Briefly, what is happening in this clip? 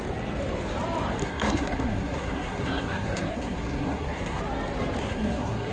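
Fast, scratchy plastic clicking of a 3x3 speedcube being turned during a timed solve, over steady chatter in a busy hall.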